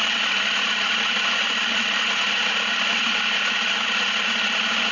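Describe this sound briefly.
A few light metal clicks as a drill bit is fitted into a lathe chuck.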